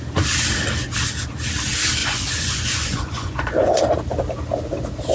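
Paper rubbing and sliding under the hands as cut-out collage pieces are pressed and smoothed flat onto the page: a dry, irregular rustle with short scratchy strokes.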